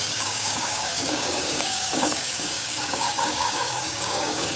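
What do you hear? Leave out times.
Mustard and green-chilli paste sizzling steadily as it fries in hot mustard oil in a kadai, stirred round with a spatula: the paste is being cooked down (kosha).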